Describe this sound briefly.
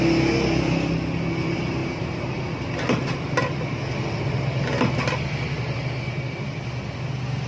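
Guillotine paper cutter's blade arm chopping down through photo paper.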